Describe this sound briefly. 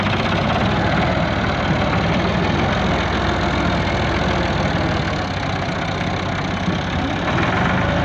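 Massey Ferguson 375 tractor's four-cylinder diesel engine running under load as the front loader digs and pushes soil, swelling louder a few times.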